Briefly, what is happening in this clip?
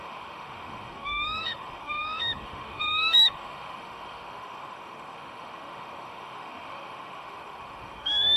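Bald eagle calling from the nest.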